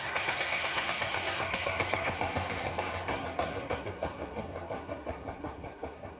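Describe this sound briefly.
Kenmore top-load washing machine in its spin cycle, running loud with a steady low hum and a high whine.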